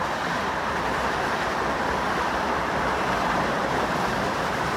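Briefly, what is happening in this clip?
Long Island Rail Road M7 electric multiple-unit train passing through the station: a steady rumble and rush of steel wheels on the rails.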